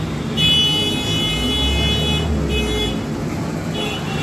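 Vehicle horns honking in street traffic: one long high horn blast starting about half a second in and lasting nearly two seconds, then two shorter toots, over a low traffic rumble.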